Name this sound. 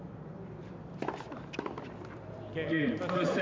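tennis ball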